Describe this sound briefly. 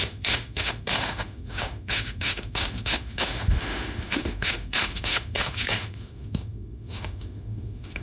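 A deck of cards being shuffled by hand.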